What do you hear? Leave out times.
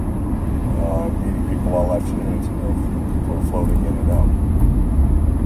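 Steady low road and engine rumble inside a moving car's cabin, with short faint snatches of speech now and then.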